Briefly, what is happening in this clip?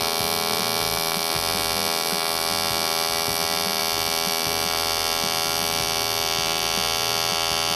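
AC TIG welding arc from a Teamwelder TIG 180 AC/DC laying a bead on aluminium sheet: a steady, loud electric buzz with many overtones, the sound of the alternating-current arc.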